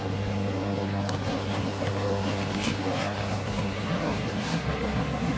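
Lamborghini Huracan LP610-4's V10 idling with a steady, even hum, and a few light footsteps on the hard floor beside it.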